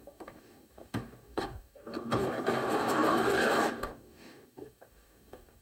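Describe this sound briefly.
Bernette b38 computerised sewing machine stitching a zigzag seam through thick knitted wool and a stretched elastic band, in two short runs.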